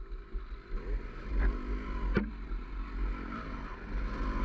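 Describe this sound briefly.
Off-road dirt bike ridden at speed: the engine holds its revs with small rises and falls, and wind rumbles on the microphone.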